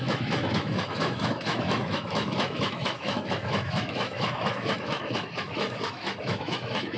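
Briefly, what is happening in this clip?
Quarry stone-crushing machinery running steadily: a loud mechanical drone with a fast, even pulse.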